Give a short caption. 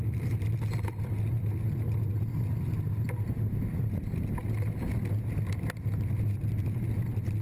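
Steady wind rumble on a camera carried on a moving mountain bike, with rattling clicks from the bike over rough ground.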